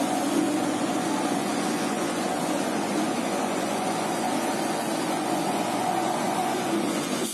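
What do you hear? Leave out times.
Road traffic on wet pavement: truck and car engines running, tyres hissing on the wet road, and horn toots.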